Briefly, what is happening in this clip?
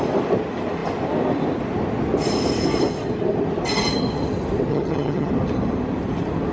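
Argo Sindoro executive-class passenger coaches rolling slowly past on the rails, a steady rumble and rattle of wheels on track. Brief high wheel squeals come a few times.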